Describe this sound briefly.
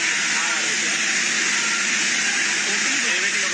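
Loud, steady rush of water pouring through open dam spillway gates, with faint voices underneath.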